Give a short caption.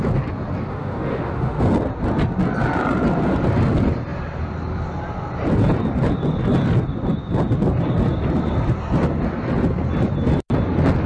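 Wind buffeting the microphone of a camera riding through town traffic, mixed with vehicle engine and road noise.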